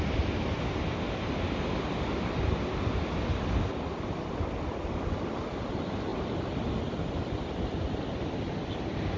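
Steady wash of Pacific Ocean surf, with wind buffeting the microphone in an uneven low rumble.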